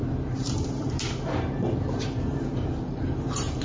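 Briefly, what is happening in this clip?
Cutlery clinking and scraping on dinner plates during a meal.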